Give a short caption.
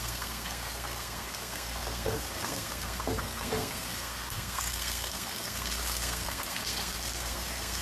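Sweet potato slices deep-frying in hot oil in a pot, a steady sizzle, with a few sharp knocks of a wooden spatula against the pot as the slices are stirred and turned.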